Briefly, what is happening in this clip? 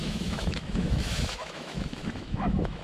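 Wind buffeting the microphone, a rumbling outdoor noise with a few faint knocks and short clicks scattered through it.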